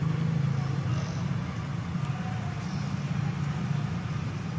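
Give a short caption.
A steady low buzzing hum that swells and fades a little, with a few faint, brief high chirps over it.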